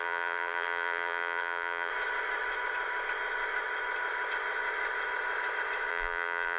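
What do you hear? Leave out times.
Sound-fitted Dapol OO gauge Class 59 model locomotive playing its recorded EMD two-stroke diesel engine sound through its small onboard speaker. The engine note runs steadily at an even pitch, thin and without deep bass.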